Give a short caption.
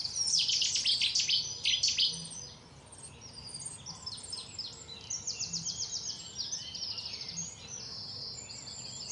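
Several songbirds singing at once.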